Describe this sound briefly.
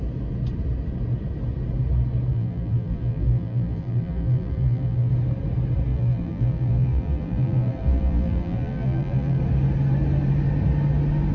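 Jet airliner engines heard from inside the cabin, spooling up for the takeoff roll.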